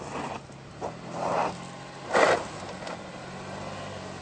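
Lexus RX330's V6 engine running steadily under load during an off-road attempt, with several short rushing bursts of noise over it, the loudest about two and a half seconds in.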